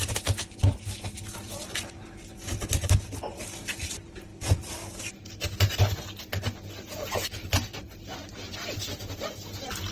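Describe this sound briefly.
A chef's knife cutting a mulloway on a cutting board: scattered sharp clicks and knocks of the blade and fish against the board.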